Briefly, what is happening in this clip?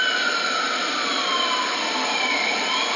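FDNY ambulance siren sounding in wail mode.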